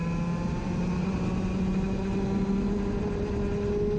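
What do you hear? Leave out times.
Go-kart engine running flat out, heard from the kart's onboard camera.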